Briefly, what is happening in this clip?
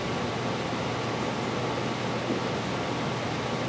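Steady room noise.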